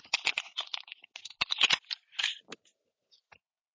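Rapid clicking and clattering of a laptop keyboard being typed on, which stops a little under three seconds in, followed by a couple of faint clicks.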